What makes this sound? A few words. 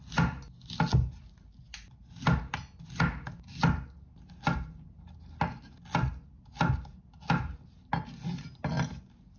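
knife chopping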